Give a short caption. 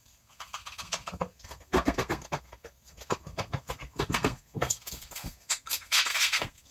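Irregular knocks, clicks and scrapes as a painted wooden counter is handled and one-handed bar clamps are set and tightened across its frame, in bursts with short pauses between.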